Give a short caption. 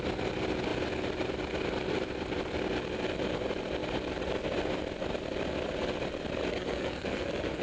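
Piston engine and propeller of a small single-engine jump plane running steadily in climb or cruise, a constant drone with air rushing in through the open door.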